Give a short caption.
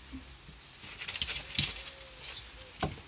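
Baby Netherland Dwarf rabbits scurrying and hopping on wood shavings and hay.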